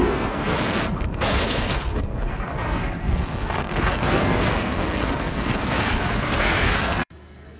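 Strong wind buffeting a phone's microphone on a moving ride, a loud rough rush with gusts. It cuts off abruptly about six and a half seconds in, leaving a faint low hum.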